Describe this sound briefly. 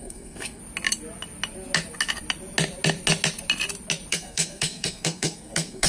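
Hammer tapping a punch to drive the old lining rivets out of a drum brake shoe.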